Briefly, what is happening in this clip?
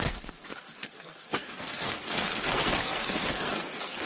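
Nylon tent fabric and gear rustling and crinkling as things are handled and set down inside the tent.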